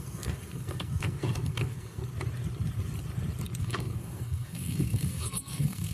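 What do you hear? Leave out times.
Cyclocross bike ridden over a rough race course: a steady low rumble of tyres on the ground, with frequent rattling clicks and knocks from the bike.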